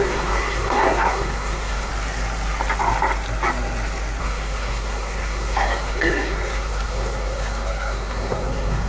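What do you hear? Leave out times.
Sliced onions and garlic paste sizzling in oil in a non-stick pan.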